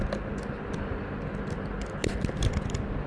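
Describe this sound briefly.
Typing on a computer keyboard: irregular key clicks.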